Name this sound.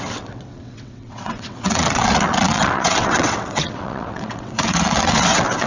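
utility knife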